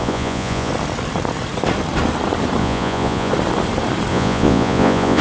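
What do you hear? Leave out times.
Vehicle driving, heard from inside the cabin: steady engine and road noise.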